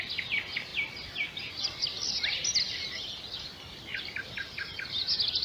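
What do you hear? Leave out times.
Several songbirds singing, many short high phrases overlapping one another.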